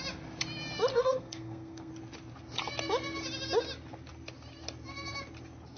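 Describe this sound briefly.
Goats bleating several times in short rising calls.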